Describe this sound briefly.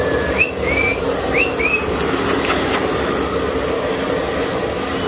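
Hair dryer running steadily on a freshly bathed dog's wet coat.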